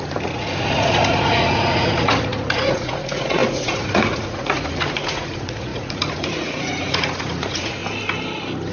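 An excavator's diesel engine running steadily, with scattered knocks and crunches of rubble breaking and falling as a house is torn down.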